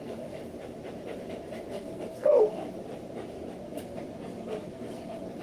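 A Doberman panting steadily, with one short vocal sound falling in pitch about two seconds in.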